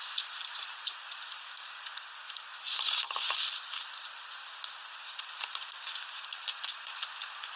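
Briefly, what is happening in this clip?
Rock pigeons pecking at black sunflower seeds in a feeder tray: a steady run of quick, irregular clicks and rattles of beaks striking seeds and hulls.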